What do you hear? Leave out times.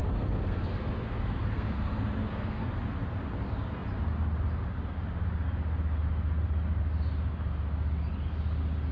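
Boots climbing an extension ladder.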